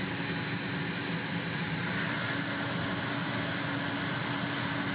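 Water pump motor on a variable frequency drive running steadily, a loud even mechanical hum with a constant high-pitched whine over it.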